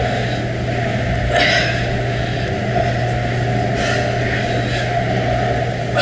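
Steady low hum with a short breathy exhale about every two and a half seconds, from a woman doing offset front-rack dumbbell squats.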